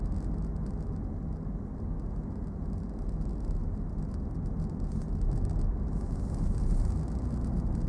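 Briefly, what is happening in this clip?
Car cabin noise while driving in town traffic: steady low engine and road rumble heard from inside the car, with tyres running on a wet road.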